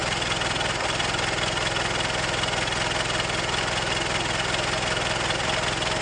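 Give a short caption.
1930 Ford Model A four-cylinder engine idling steadily, with an even, unchanging beat.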